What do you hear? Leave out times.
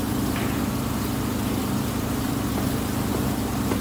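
Engine of the wooden water bus Tuula II running at a steady speed: an even low drone with a steady hiss over it.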